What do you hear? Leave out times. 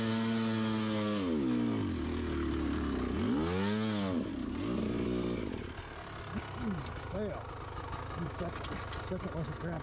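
Dirt bike engine revving up and down as it is ridden over a rocky trail and up a hill, its pitch rising and falling many times.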